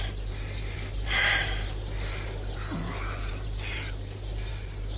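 A man breathing hard in short, breathy gasps, with a brief low grunt about three seconds in, from the exertion of digging and filling a hole by hand.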